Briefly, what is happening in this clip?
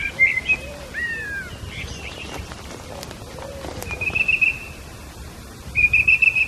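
Songbird singing in the evening: a few curved chirping notes.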